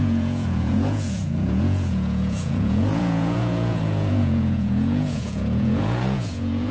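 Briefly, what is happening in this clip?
Rock bouncer buggy's engine revving up and falling back again and again, about a dozen short throttle bursts, as the buggy claws its way up rock ledges.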